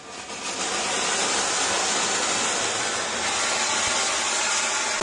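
Anar bomb firework, a ground fountain that ends in a blast: a hissing, crackling spray of sparks builds up and runs steadily for about five seconds, then a single loud bang goes off near the end.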